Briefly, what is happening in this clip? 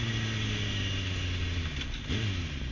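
Suzuki 1000 cc inline-four sport bike engine running under way, heard from on board with wind rush over the microphone.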